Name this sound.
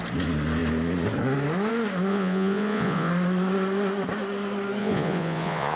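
rally car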